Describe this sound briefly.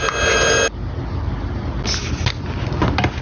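Photocards and plastic sleeves handled close to the microphone: crinkling, rustling, tapping and scraping of plastic and card.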